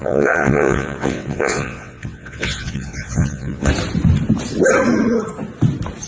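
Dog barking several times in short, sharp calls, agitated by people sparring nearby, with a few low thuds in between.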